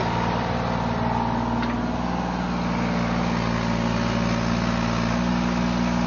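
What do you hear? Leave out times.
Kubota U35-4 mini excavator's diesel engine running steadily under hydraulic load as it digs and dumps soil, its note shifting slightly as the arm works.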